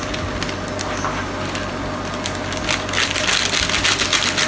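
A large pot of thick tomato-based qeema sauce simmering on a gas burner over a steady kitchen hum. From about three seconds in come rapid crackling pops.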